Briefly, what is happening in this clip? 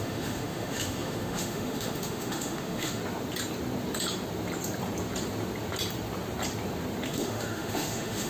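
Eating sounds: chewing and mouth clicks, with soft wet squelches of rice and dal being mixed by hand on a steel plate. Short sharp clicks come scattered over a steady background hiss.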